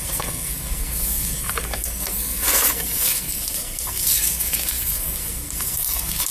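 Sticky clicking and tearing of tacky rubber-latex bird lime being worked with a wooden stick in a small tin can, with one louder rustle about two and a half seconds in. The clicks come faster near the end as the stirring gets going.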